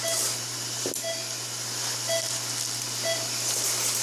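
Operating-room patient monitor sounding a short mid-pitched pulse beep about once a second, over a steady low equipment hum. A single sharp click about a second in.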